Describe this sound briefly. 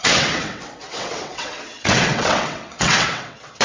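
Loose three-coat lime plaster being pulled off a wall by hand, the separated top coat crumbling and falling in about six short scraping, crumbling rushes.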